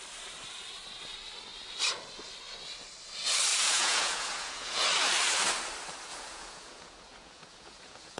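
Two Weco Cryptic firework rockets in flight and bursting: their launch hiss fades, a small pop comes about one and a half seconds in, and two loud noisy bursts of about a second each follow as the effects break. Near the end a single sharp bang from a rocket's report dies away slowly with echo.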